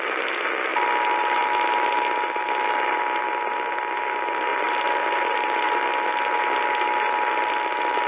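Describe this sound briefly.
An EAS Required Monthly Test received on AM through a Voyager Pro radio's speaker, under heavy static hiss. A few short bursts of warbling SAME header data tones come first.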